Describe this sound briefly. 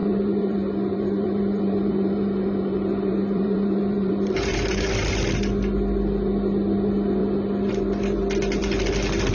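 Industrial lockstitch sewing machine stitching braided trim onto satin.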